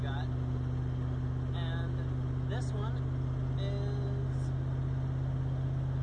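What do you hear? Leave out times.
Steady low engine and road drone inside a moving vehicle's cabin.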